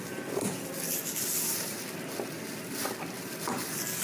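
Thin plastic shopping bag rustling softly as it is handled and opened out, with a sharp tap about half a second in and another near the end.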